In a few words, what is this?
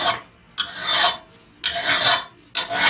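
hand file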